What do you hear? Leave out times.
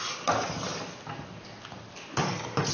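A steel ladle stirring and scooping milk in a stainless-steel pot, scraping and clinking against the metal a few times at irregular moments. The milk is being stirred constantly as it boils down so that it does not catch on the bottom.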